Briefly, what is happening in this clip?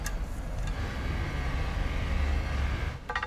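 Corded jigsaw cutting a half-inch aluminum plate.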